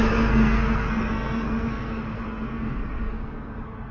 Rijeka, Croatia - Binaural Traffic
windshield EM172 + PCM-D50